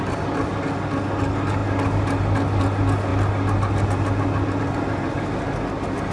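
Slide projectors running: a steady low fan and motor hum with faint, irregular ticking over it.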